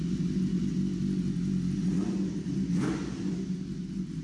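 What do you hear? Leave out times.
Suzuki Hayabusa's inline-four engine idling steadily just after being started.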